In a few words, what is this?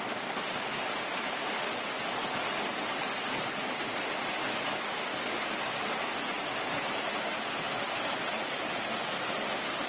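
waterfall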